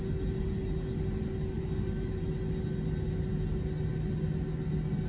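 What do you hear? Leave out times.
Airbus A321 airliner heard from inside the cabin beside its wing-mounted engine while taxiing onto the runway: a steady low rumble with an engine hum.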